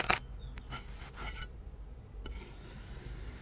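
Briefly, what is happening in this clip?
A knife cutting into a packed purple dome.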